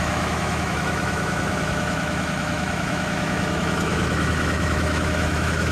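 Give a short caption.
Ford 6.0L Power Stroke V8 turbo-diesel idling steadily with the hood open.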